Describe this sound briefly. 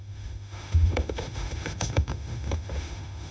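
Close handling noise: clothing rustling and scraping, with irregular sharp clicks and knocks as camera gear is moved and held.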